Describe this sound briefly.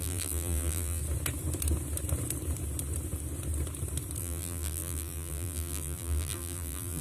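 Firewood crackling in a stove.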